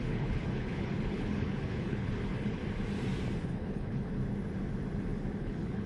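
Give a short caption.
Suburban electric train heard from inside the carriage as it slows along the platform.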